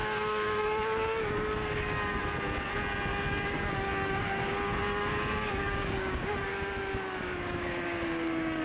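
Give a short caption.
Kawasaki ZXR400's 400cc inline-four engine running at racing revs under the rider, its pitch climbing and falling through gear changes and corners.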